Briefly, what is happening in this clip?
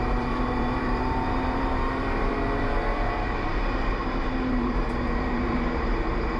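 BMW E36 Spec36 race car's engine running hard at racing speed, its pitch climbing and dropping several times as it accelerates and slows for corners, over steady road and wind noise.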